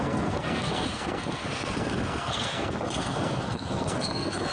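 A basketball bouncing on a hard outdoor court, with a few short, high sneaker squeaks, over a steady, loud background noise.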